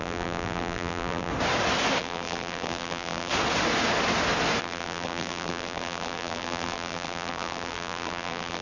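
Wet sponge scrubbing over a painted canvas: a rough, steady hiss with faint irregular strokes. It comes in suddenly about one and a half seconds in, after a quieter stretch.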